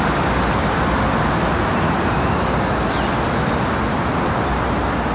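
Steady rushing forest ambience: an even, unbroken noise, fullest in the low and middle range, with a faint high chirp about two and a half seconds in.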